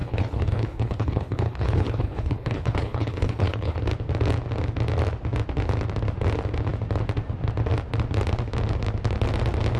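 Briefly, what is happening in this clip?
Aerial fireworks display: a rapid barrage of shell bursts over a steady low rumble.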